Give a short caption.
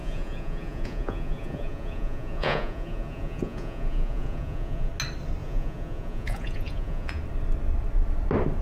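Glassware on a stone kitchen countertop.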